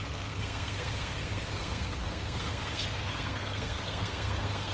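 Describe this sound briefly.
Water running and trickling over rocks in a man-made garden stream, a steady, even rush of water.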